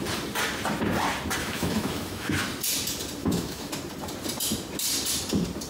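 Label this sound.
picture frame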